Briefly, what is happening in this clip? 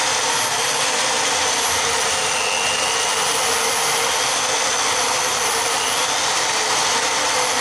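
Electric drill running steadily as it bores string holes through a repaired graphite badminton racket frame, its high whine wavering as the bit bites.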